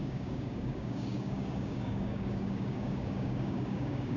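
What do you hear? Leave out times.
New York City subway train at the platform, a steady machine hum with several low held tones, growing slowly louder.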